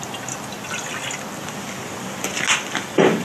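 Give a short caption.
A burning Swedish torch log fire crackling: a few scattered sharp pops.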